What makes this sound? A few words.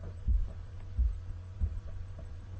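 thumps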